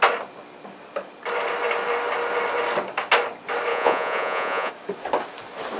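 Epson Stylus Photo PX650 inkjet printer mechanism running: two whirring motor runs of a second or so each, with sharp clicks and clunks between them and a cluster of clicks near the end.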